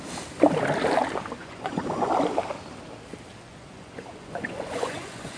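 Paddle blades dipping into and pulling through calm river water beside an inflatable kayak: three splashy strokes, the third after a longer pause.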